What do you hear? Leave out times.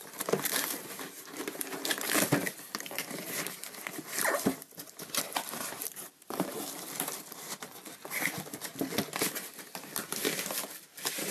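Packing tape being ripped off a cardboard shipping box and the flaps pulled open, with cardboard crinkling in irregular sharp bursts.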